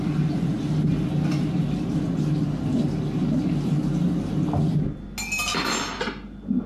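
Kitchen tap running steadily into the sink while dishes are rinsed, shut off a little over four and a half seconds in; then two short clatters of dishes and cutlery.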